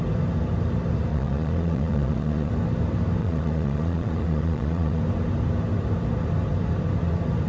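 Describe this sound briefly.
Airbus A320-200 cabin noise during the climb: a steady low rumble of the jet engines and airflow heard from inside the cabin, with a few faint steady tones above it.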